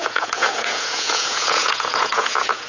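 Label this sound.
puppy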